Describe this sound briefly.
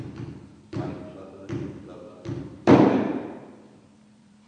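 A man's voice declaiming the closing lines of a cywydd in a rhythmic, percussive delivery, punctuated by sharp thumps.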